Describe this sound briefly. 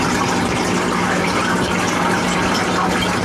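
Aquarium filter running: a steady trickle and splash of water with a constant hum underneath.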